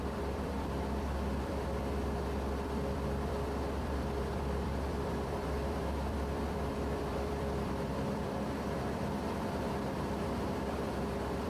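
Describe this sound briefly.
Cessna 172S's 180 hp four-cylinder Lycoming engine and propeller droning steadily in flight, heard from inside the cabin.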